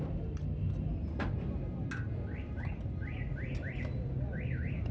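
A steel ladle clinks and scrapes against a steel serving plate several times over a low street din. From about halfway through comes a series of quick, rising, high chirps, several a second.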